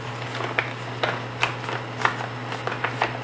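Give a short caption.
A paper airplane being folded and creased by hand: irregular crinkles and crackles of paper with soft taps, over a low steady hum.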